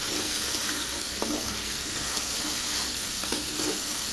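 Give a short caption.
Potato chunks sizzling steadily as they fry in oil and spice paste in a karahi, with a spatula stirring and scraping through them, marked by occasional small ticks. This is the sauté (koshano) stage, where the masala is cooked down with the potatoes.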